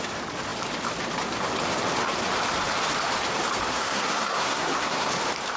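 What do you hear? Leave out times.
Heavy downpour.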